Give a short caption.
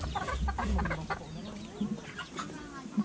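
Chickens clucking.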